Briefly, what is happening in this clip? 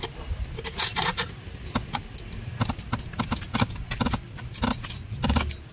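Car scissor jack being cranked down with its metal crank handle.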